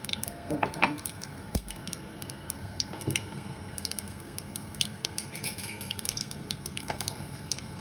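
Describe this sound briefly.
Hot oil sizzling and crackling in a kadai as mustard seeds and chana dal fry for a tempering.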